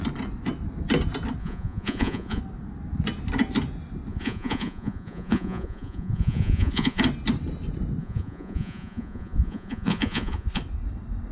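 A wrench working a bolt at the hood hinge while the plastic cowl panel is handled: a string of sharp, irregular clicks and clanks over a low rumble.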